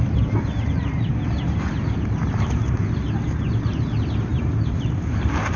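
Birds chirping, many short quick falling chirps, over the rustle and scrape of a hand digging in loose dry soil around cassava roots, with a louder rustle near the end.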